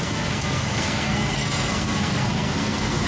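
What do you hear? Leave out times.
Street traffic.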